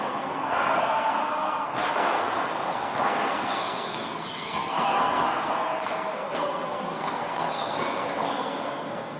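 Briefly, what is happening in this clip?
One-wall handball rally on an indoor court: the rubber handball hits the wall and floor again and again, echoing in the large hall, with players' voices calling out between hits.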